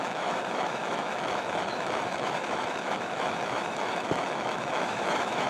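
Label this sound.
gas burner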